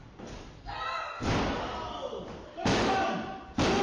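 Bodies slamming onto a wrestling ring's canvas: a series of loud thuds, three or four within a few seconds, with voices among them.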